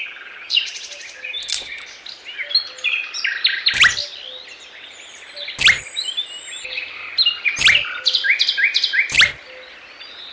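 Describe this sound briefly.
Farmyard sounds: chickens clucking and small birds chirping throughout.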